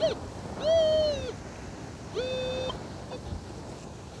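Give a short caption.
Metal detector audio tones, likely from a Minelab Manticore: three short beeps.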